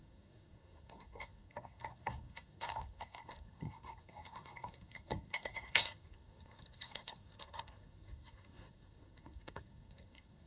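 A cat working at a plastic Cat Activity Fun Board treat puzzle: light, quick plastic clicks and taps from its clear domes and pegs, bunched together from about a second in until about eight seconds, loudest around six seconds in.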